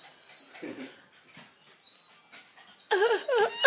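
A dog whining in a high pitch that wavers rapidly up and down, starting loudly near the end, with only faint sounds before it.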